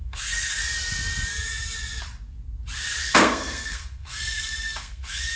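Small toy quadcopter drone's motors whining at a steady high pitch in about six bursts of a second or so each, cutting out in between. One sharp knock about halfway through is the loudest sound.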